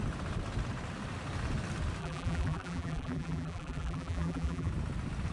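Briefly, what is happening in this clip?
Strong wind buffeting the microphone over the steady wash of heavy surf breaking on the shore.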